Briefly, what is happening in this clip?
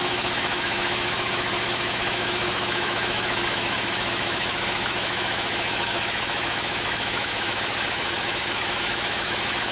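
Sawmill machinery running steadily, a constant engine-like hum with a high hiss over it and no change in level.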